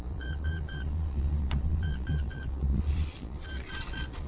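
A car's warning chime beeping in quick sets of three, about every one and a half seconds, over a low steady rumble in the cabin. Paper banknotes rustle as they are counted, about two and a half seconds in.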